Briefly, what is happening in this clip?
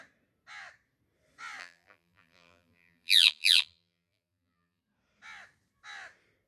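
Rose-ringed parakeet calling: a run of short harsh squawks.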